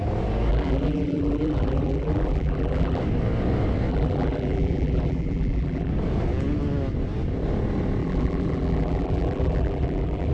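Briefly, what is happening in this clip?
Honda CRF300L's single-cylinder four-stroke engine running while riding off-road, its pitch rising and falling with the throttle over a steady low rumble.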